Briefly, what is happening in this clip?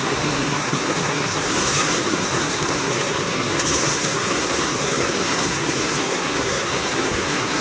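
Steady machine noise: an even rushing sound with a low, constant hum underneath, unchanging in level.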